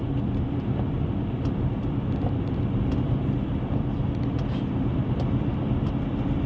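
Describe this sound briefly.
Steady road and engine noise inside a moving car's cabin, its tyres running on a snow-covered highway.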